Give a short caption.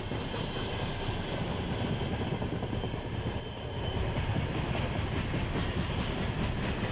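Passenger train rolling past, its coaches' wheels clattering over the rail joints in a steady, rhythmic clickety-clack.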